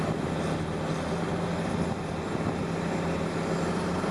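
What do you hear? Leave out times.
Caterpillar bulldozer diesel engines running steadily.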